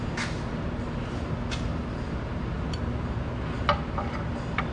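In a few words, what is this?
ratchet wrench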